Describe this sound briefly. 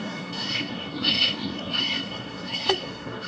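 Birds calling faintly.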